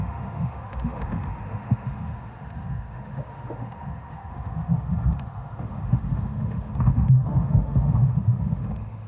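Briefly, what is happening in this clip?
Muffled underwater sound from a camera held below the surface: a heavy, uneven water rumble with gurgling.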